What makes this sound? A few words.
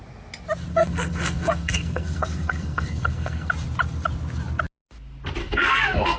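cat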